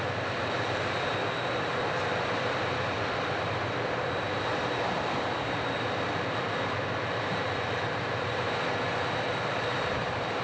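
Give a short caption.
Several CSX diesel-electric locomotives standing with their engines running steadily, pumping air to charge the train's brake line; a constant drone that does not change.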